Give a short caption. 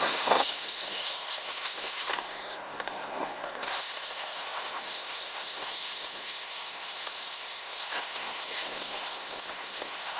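Corded electric car polisher running with its foam pad against the paint, a steady high hiss with a faint motor whine.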